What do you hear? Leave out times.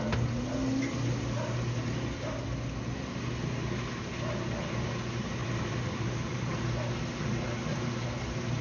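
Brastemp Vantage top-load washing machine spinning up: a steady motor hum.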